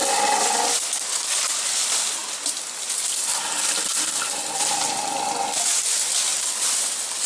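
Dry brush and leaf litter crackling and rustling as a large elephant and men shift among the branches, with sharp twig snaps about four seconds in and again near six seconds.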